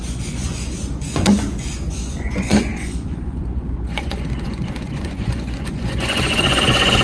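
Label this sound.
sewing machine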